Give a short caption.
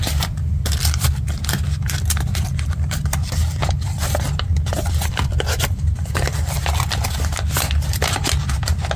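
Origami paper rustling and crinkling as hands fold and press creases into a thick, many-layered paper model.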